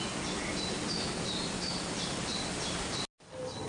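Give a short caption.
Birds singing: one repeats a short high note over and over, over a steady hiss.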